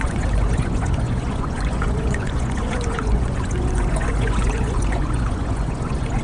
Soundscapes > Nature
A recording of water flowing through a stream in a park.
ambience, field, flowing, Re, recording, stream, water